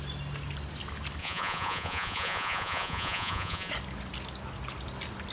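Shallow creek water trickling and splashing, busiest between about one and a half and four seconds in with a run of short irregular splashes as dogs wade and nose through it.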